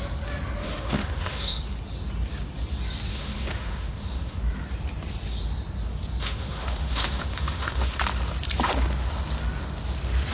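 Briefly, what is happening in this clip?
Hands squishing and sloshing through wet cement paste and dipping chalky cement slabs into it: soft wet squelches with frequent small sharp clicks and crackles.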